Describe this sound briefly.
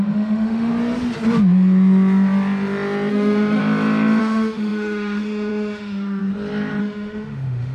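Škoda 130 RS's rear-mounted 1.3-litre four-cylinder engine revving hard through a cone slalom. Its pitch climbs and drops again and again as the car accelerates, lifts off and shifts gear.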